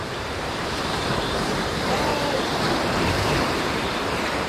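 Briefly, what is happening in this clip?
Ocean surf breaking and washing over shoreline rocks, a steady rush of foaming water, with wind rumbling on the microphone.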